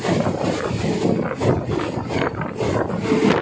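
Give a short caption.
Diesel passenger train running: a steady rumble with irregular rattling from the carriage, and wind buffeting the microphone.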